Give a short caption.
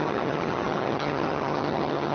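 Car driving at highway speed through a blizzard, heard from inside the cabin: a steady rush of wind and tyre noise.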